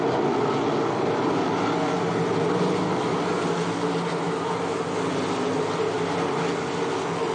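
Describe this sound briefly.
A field of 305 sprint cars racing on a dirt oval, their 305-cubic-inch V8 engines running hard together. The overlapping engine notes keep rising and falling as the cars go round.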